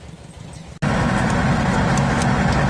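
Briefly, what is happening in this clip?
Diesel engine of a mobile rice huller running steadily at a distance.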